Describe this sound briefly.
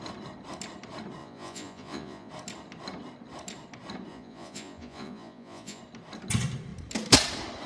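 6 HP tank-cooled Faribault single-cylinder gas engine running unloaded on its first run after restoration.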